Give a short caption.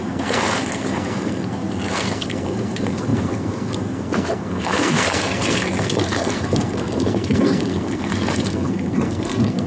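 Water splashing and sloshing in irregular bursts as a man in a life vest in the water heaves himself against the side tube of an inflatable boat, trying to climb aboard.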